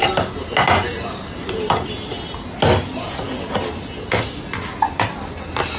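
Plastic toy apple knocked and tapped against a plastic high-chair tray: a handful of sharp knocks, the loudest about three seconds in, with lighter taps between.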